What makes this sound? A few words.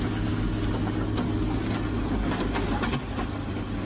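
truck engine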